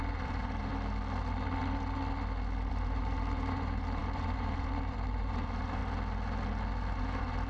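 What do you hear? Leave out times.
Ultralight aircraft's engine and propeller running steadily in level flight, with wind noise on the wing-strut-mounted microphone.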